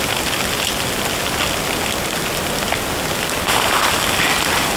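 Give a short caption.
Sleet pattering on a tarp overhead: a steady soft hiss with scattered sharp ticks and taps.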